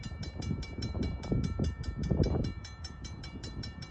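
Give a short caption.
Safetran mechanical crossing bell ringing with rapid, even strokes as the crossing activates and the gates come down.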